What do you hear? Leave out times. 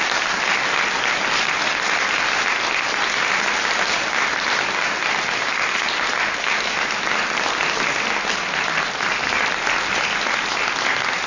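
A concert audience applauding steadily, dense hand-clapping without let-up.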